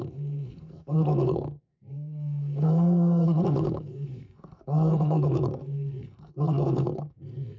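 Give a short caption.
Lion roaring.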